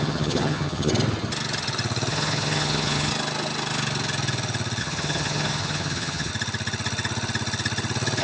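Yamaha Mio Soul scooter's single-cylinder four-stroke engine idling smoothly after a rebuild with a new cylinder block, camshaft, rocker arms and oil pump. About one and a half seconds in it gives way to a louder, harsher idle with a steady hiss: the same engine before the repair, running rough from a worn camshaft and rocker arms damaged by a seized oil pump. The smooth idle returns near the end.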